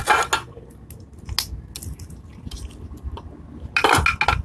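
Handling noise from a Honda C70 aluminium engine crankcase being turned over in gloved hands: a few sharp knocks and scrapes, with a denser cluster of clatter near the end.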